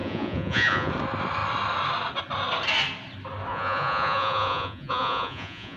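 A hen clucking in a run of calls, loudest about half a second in and again about two and a half seconds in.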